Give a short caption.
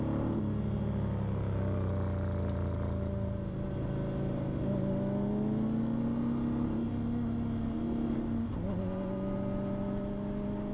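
Kawasaki Ninja ZX-4RR's 399 cc inline-four engine running under way.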